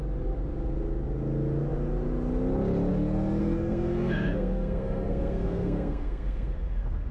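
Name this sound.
car engine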